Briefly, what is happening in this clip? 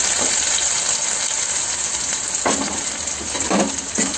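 Chopped onion sizzling in hot mustard oil in an iron kadhai, loudest as it goes in and slowly easing.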